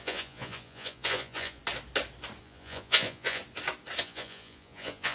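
Oracle cards being shuffled by hand: an irregular run of soft card flicks and clicks, a few a second, thinning out for a moment about three and a half seconds in.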